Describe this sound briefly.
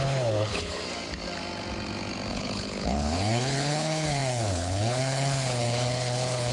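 Two-stroke chainsaw cutting through a dry jarrah log at high revs. The engine pitch repeatedly sags and recovers as the chain bites into the hardwood.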